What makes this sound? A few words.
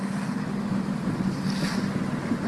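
motorboat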